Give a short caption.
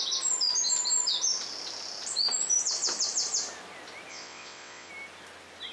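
Songbirds singing.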